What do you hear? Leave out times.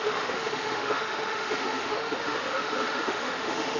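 Rotary floor scrubber running, its spinning brush scrubbing a shaggy rug through soapy foam: a steady motor hum with a swishing wash, broken by a few abrupt cuts.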